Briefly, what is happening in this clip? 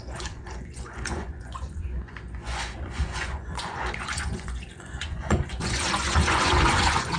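Hands squishing and splashing raw oxtail pieces in a plastic bowl of lime water.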